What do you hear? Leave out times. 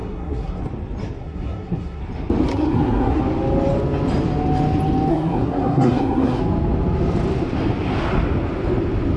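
Hong Kong double-decker electric tram running, heard from the driver's cab: a low rumble of steel wheels on the rails with a rising motor whine, and scattered clicks over the track.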